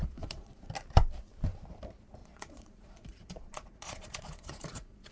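Cardboard trading-card hobby box being opened and its foil card packs handled: a string of light clicks and taps with a sharp knock about a second in, and crinkling of pack wrappers around four seconds in.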